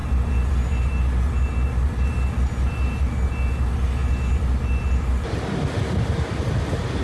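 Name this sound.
reversing alarm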